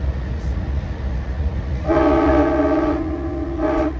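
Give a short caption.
Pacific Surfliner passenger train running, its steady rumble heard from aboard. The locomotive's chord air horn sounds the grade-crossing signal: two long blasts, a short one.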